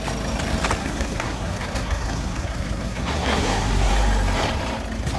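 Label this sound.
SUV engine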